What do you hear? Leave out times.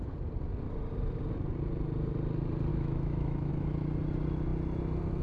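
BMW G310GS single-cylinder motorcycle riding at a steady speed.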